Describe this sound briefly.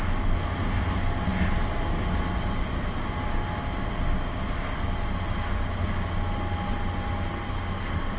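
Cabin running noise of a Nippori-Toneri Liner rubber-tyred guideway train moving slowly under a strong-wind speed restriction. A steady low rumble is joined by a constant mid-pitched whine.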